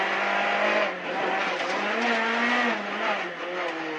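Rally car engine heard from inside the cockpit, pulling hard with the revs repeatedly climbing and dropping. There is a brief dip in loudness about a second in and another near the end.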